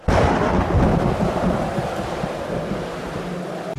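Thunder cracks in suddenly just after the start, swells again about a second in, then rolls on and slowly dies down to a low rumble.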